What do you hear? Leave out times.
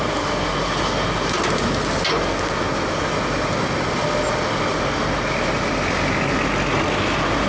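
Komatsu PC300LC hydraulic crawler excavator working close by, its diesel engine running steadily under load as the bucket digs into mud.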